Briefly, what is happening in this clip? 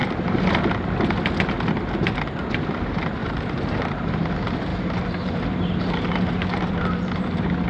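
A car driving along a narrow road: a steady engine hum under continuous tyre and road noise, with scattered clicks and rattles throughout.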